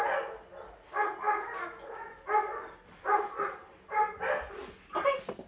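German Shorthaired Pointer giving a string of short barks and yips, about a dozen calls at one or two a second.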